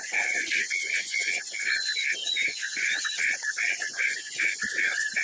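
Savanna ambience: a steady chorus of calling insects or frogs, pulsing about four to five times a second, with brief high bird whistles over it and faint low rustling.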